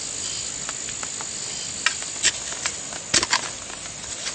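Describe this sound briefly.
Long-handled narrow digging spade stabbing into hard, stony clay soil.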